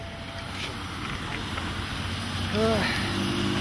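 Heavy rain pouring down, with wind buffeting the microphone, the noise slowly growing louder.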